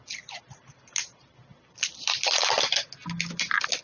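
Mascara packaging being torn and crinkled open by hand: a few small clicks at first, then a loud burst of crinkling and tearing about two seconds in, with more rustling near the end.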